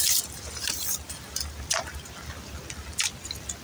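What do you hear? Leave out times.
Small water plops and drips around a cricket bait floating on swamp water, a string of short irregular splashes as a small fish pecks at the bait.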